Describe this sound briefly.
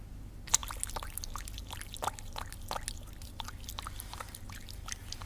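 Oiled hands rubbing massage oil over the bare skin of a back.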